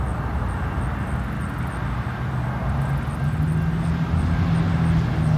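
Low rumble of an approaching Norfolk Southern diesel locomotive's engine, a steady drone that grows louder from about three seconds in, between blasts of its horn.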